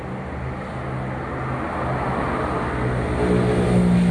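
Motorcycle engine running, getting louder and rising in pitch about three and a half seconds in as it speeds up.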